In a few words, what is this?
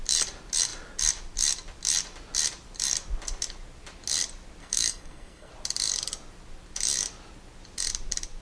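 hex wrench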